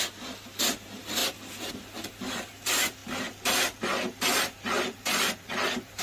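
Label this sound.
woodworking hand tool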